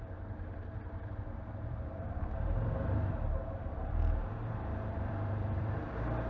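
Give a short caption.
Can-Am Defender HD10 side-by-side's V-twin engine running at low speed as it crawls over rough trail, its rumble rising and easing with the throttle. There are a couple of short knocks from the machine jolting over the ground.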